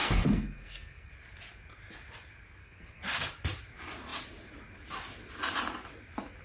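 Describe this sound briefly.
Polystyrene foam packaging and plastic-wrapped parts being handled: scattered rustles, crinkles and light knocks.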